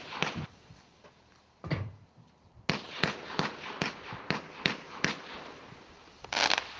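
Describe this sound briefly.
Fantazia category 3 firework cake firing.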